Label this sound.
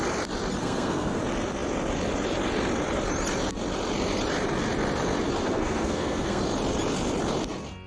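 gas torch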